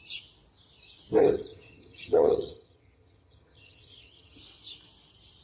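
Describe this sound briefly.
A dog barking.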